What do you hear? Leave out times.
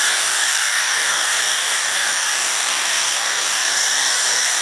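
Pressure washer jet spraying water onto porcelain patio slabs: a loud, steady hiss that cuts in suddenly and runs on evenly, with a faint low hum of the machine underneath.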